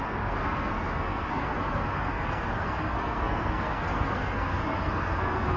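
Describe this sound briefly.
Steady outdoor background noise, an even rush with a low rumble underneath, as of distant traffic.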